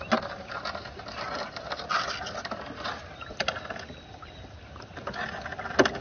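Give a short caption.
Scattered knocks and taps in a small fishing boat, with water patter, as a gill net is hauled in and worked by hand.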